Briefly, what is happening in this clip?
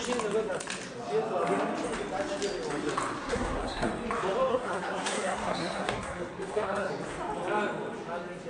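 Table tennis balls clicking off paddles and tables, irregular hits and bounces from the rally and from other tables in the hall, some with a short high ping. A hall full of voices chatters underneath.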